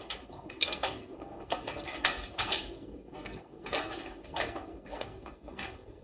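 Nuts being screwed down by hand on the lid bolts of a steam autoclave, metal turning on metal in short, irregular bursts of scraping.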